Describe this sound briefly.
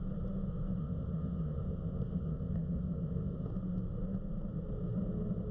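Eliminator 31 XO Speedster powerboat running at around 60 mph: a loud, steady engine drone with the rush of the hull over the water.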